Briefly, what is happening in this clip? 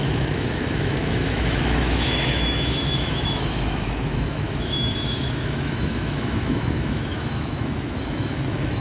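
Busy street traffic: a steady low rumble of passing vehicles.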